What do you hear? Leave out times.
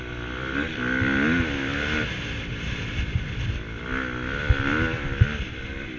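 Dirt bike engine revving up and backing off again and again as it is ridden hard around a motocross track.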